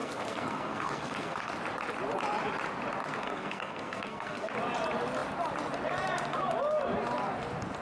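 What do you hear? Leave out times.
Indistinct voices of people outdoors, calling and chattering with no clear words, over a steady background hubbub. Scattered short sharp clicks or knocks fall among the voices.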